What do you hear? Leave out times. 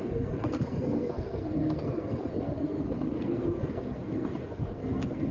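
Outdoor ambience along a busy walkway: a steady low rumble with faint scattered clicks and brief low tones.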